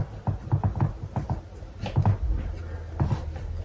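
Soft irregular taps, scrapes and rustles of hands pressing a plant cutting down into gritty potting mix in a glass pot, a dozen or so small knocks spread unevenly over a few seconds.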